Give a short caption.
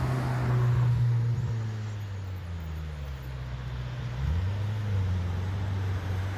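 Sports-car engine accelerating hard.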